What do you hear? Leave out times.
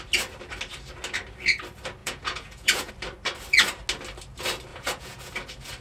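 Thin sheet metal of a roll-up stovepipe being rolled and worked by hand: scattered clicks and ticks with a few short squeaks of metal rubbing on metal.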